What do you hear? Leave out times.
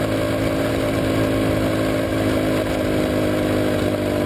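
Junior sprint car's engine running hard at high revs, heard from on board, its pitch sagging and climbing again with the laps.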